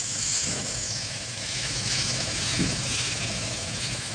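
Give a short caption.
Veal steak sizzling loudly on a hot ridged cast-iron grill pan.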